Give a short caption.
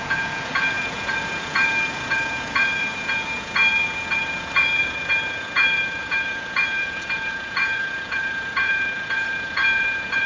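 Level crossing's warning bell ringing in steady, rapidly repeated strokes while the red lights flash.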